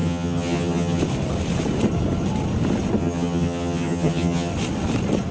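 Steady low rumble of a car ferry under way, mixed with storm wind and rain buffeting, heard from inside a car parked on its deck.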